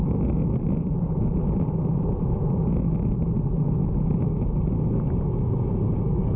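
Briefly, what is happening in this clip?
Wind rushing over a handlebar-mounted camera's microphone on a moving road bike: a loud, steady low rumble.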